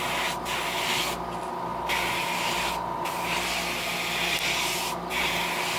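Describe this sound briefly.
Iwata HP-CS gravity-feed airbrush spraying paint in short passes.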